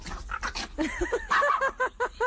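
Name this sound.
dog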